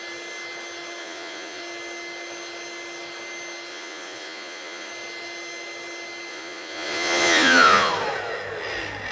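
Small electric inflatable air pump running with a steady whine and hiss; near the end it swells briefly, then is switched off and its whine falls away over about two seconds as the motor spins down.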